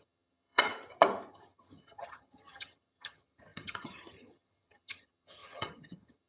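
A slurp from a small glass bowl, then two sharp glass-on-table clinks between a half and one and a half seconds in as the bowl is set down, followed by soft scattered sounds of fingers working rice on a plate and chewing.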